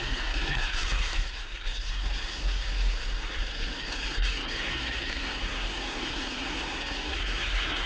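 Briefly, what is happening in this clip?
Kart engine at racing speed, heard on board, rising and falling in pitch as the throttle opens and closes through the corners, over a heavy low rumble.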